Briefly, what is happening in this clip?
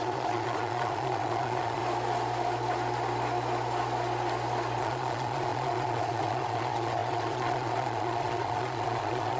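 Jandy Plus HP pool pump, fitted with a new motor, running as it primes: a steady motor hum with water churning through the strainer pot.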